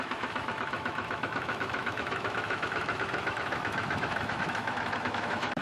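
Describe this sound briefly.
Single-cylinder diesel engine of a two-wheel walk-behind tractor (Kubota ZT120 type) running with a fast, even beat while hauling a loaded trailer of rice sacks.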